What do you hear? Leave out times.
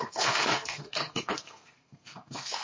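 Plastic shrink-wrap and cardboard of a sealed hockey-card hobby box being torn and opened by hand: irregular crinkling, tearing and rustling.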